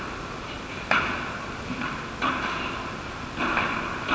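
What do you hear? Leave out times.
Padel balls being struck by rackets and bouncing.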